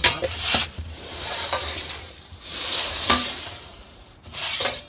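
Metal pizza turning peel scraping across the stone floor of a wood-fired oven in three strokes, with a few sharp clicks of metal on stone, as it is worked under the pizza to turn it.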